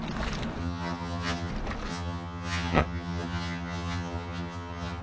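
A knife cutting through a crusty baked stuffed bread lying on baking paper, with the paper crackling and several short clicks, the loudest about two and a half seconds in. A steady low rumble runs underneath.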